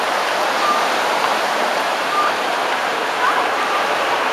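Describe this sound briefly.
Steady city street ambience.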